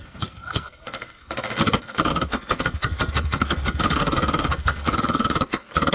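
A few regular knocks, then from about a second and a half in a loud, steady vehicle engine with rapid clatter and a held whine.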